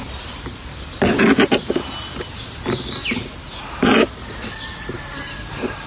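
A few brief knocks and clatters of a bowl and utensils being handled on a table, two small clusters about four seconds apart. Behind them is a faint outdoor background with a short bird chirp.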